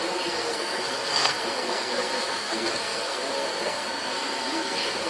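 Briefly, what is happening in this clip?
Knife slicing sausage held in the hand, the pieces dropping into a glass bowl with a few light clinks. A steady faint hum runs underneath.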